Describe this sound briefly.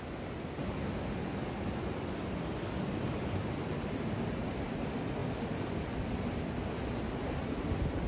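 Monsoon-swollen mountain river rushing over whitewater rapids.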